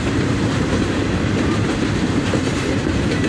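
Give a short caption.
Double-stack intermodal freight train's container cars rolling past at speed: a steady, loud rumble of wheels on rail with clickety-clack over the joints.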